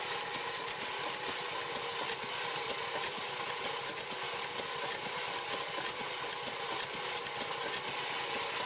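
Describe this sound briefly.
Vintage stationary engines running steadily: a continuous mechanical clatter with regular sharp ticks and a steady hum.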